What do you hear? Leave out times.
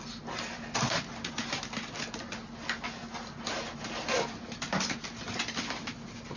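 Chihuahuas moving about and playing.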